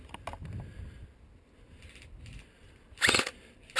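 Two short loud bursts of airsoft rifle fire, one about three seconds in and one near the end, over wind rumbling on the microphone.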